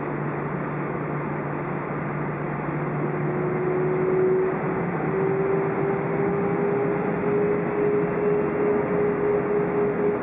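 Airbus A320 engines and cabin noise heard from inside the cabin, a steady rush with an engine whine that appears about two and a half seconds in, rises a little in pitch and then holds steady as the level creeps up.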